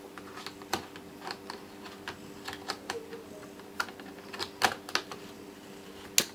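Irregular small clicks and taps of a camera lens being handled and twisted onto a Canon EOS 90D's EF bayonet mount, the sharpest click about six seconds in. A faint steady hum lies underneath.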